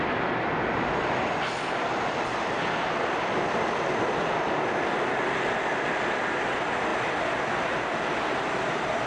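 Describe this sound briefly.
New York City subway train running past the platform: a loud, steady noise of wheels on rail that holds throughout.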